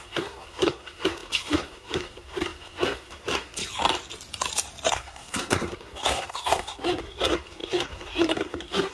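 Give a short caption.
Hard clear ice being bitten and chewed close to the microphone.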